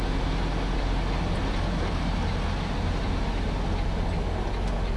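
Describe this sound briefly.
Semi-truck's diesel engine idling steadily while the truck stands still, heard from inside the cab as a constant low rumble.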